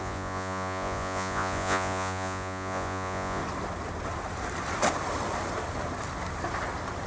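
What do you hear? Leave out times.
Steady outdoor wind and water noise over a low rumble.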